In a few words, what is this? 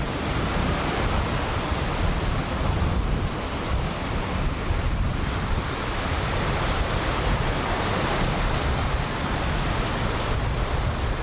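sea waves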